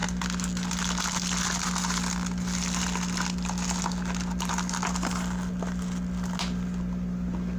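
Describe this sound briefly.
Plastic packaging crinkling and rustling, with many small clicks, as a baby nasal aspirator and its plastic-wrapped spare filters are handled and packed into a clear plastic case.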